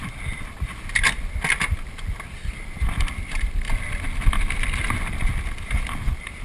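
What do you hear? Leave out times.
Mountain bike riding fast over a dirt single-track trail: wind buffeting the microphone over the rumble and rattle of the bike on the rough ground.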